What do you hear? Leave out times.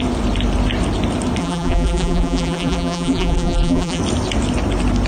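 Cats eating wet cat food from bowls: faint, quick, irregular little clicks of chewing and lapping.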